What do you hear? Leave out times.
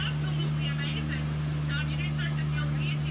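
Ride boat's motor running with a steady low hum as it cruises along a river past a waterfall, with water rushing and short, rapidly repeated bird-like chirps over the top.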